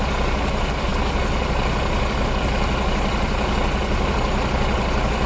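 Steady rushing of floodwater pouring across a road, with a low, steady engine rumble underneath.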